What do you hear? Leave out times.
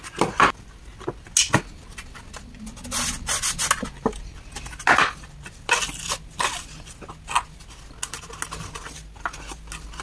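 Cardstock box panels being handled, fitted and pressed together on a cutting mat: scattered rustling and scraping of card with light taps and a few sharper knocks.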